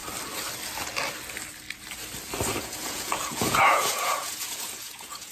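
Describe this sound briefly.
A man's pained vocal noises from the burn of a super-hot pepper-extract hot sauce.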